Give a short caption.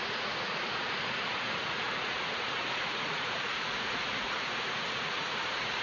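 Steady rush of a fast-flowing monsoon stream cascading over rocks toward a waterfall.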